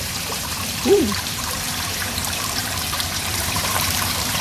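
Steady trickle of water running into a koi pond.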